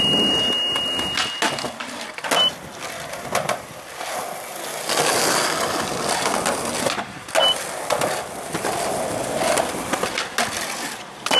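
Skateboard wheels rolling over concrete, broken by sharp clacks of the board popping and landing during tricks, four of them standing out, the loudest about two-thirds of the way in.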